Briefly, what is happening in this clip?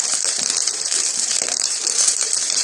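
Pieces of wild boar meat sizzling in fat on a round grill pan, a steady hiss with scattered crackles.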